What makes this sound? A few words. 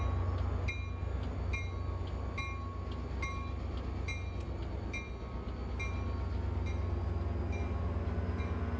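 diesel locomotive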